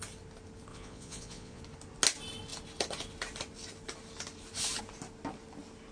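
A cardboard T-shirt retail box being opened by hand and the folded shirt pulled out of its packaging. There is a sharp snap about two seconds in, then a run of small clicks and a short rustle of packaging.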